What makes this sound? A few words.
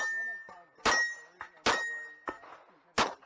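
pistol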